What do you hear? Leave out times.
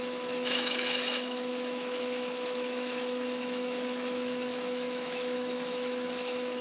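Small electric motor running with a steady, even-pitched hum.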